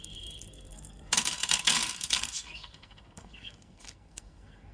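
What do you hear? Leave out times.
Plastic candy wrappers crinkling and rustling as they are handled, with scattered sharp crackles and tearing as a wrapper is pulled open.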